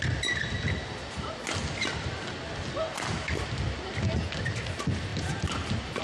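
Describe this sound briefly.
Badminton rally.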